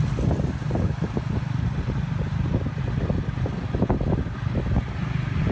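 Motorcycle engine running steadily as it tows a tuk-tuk carriage down the road, heard from the carriage, with frequent short rattles and knocks from the carriage over the road surface.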